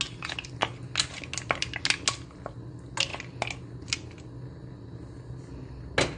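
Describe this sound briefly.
Wooden spoon stirring mussels and clams in a stainless steel pan: shells clack against each other and the pan in quick, irregular clicks.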